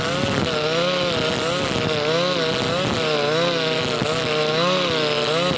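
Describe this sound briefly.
Husqvarna 542RBs 42cc two-stroke backpack brush cutter running at high throttle, spinning square nylon line through tall cogon grass.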